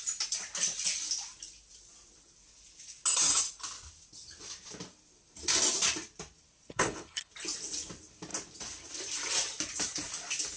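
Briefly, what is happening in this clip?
Kitchen tap running in stops and starts into a sink as bowls are washed, with splashing and the knock and clatter of bowls and a colander against the sink.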